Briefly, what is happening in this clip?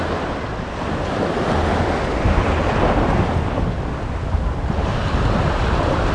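Small ocean waves breaking and washing up onto a rocky shore.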